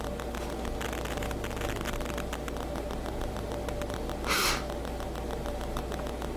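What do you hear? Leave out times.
Room tone.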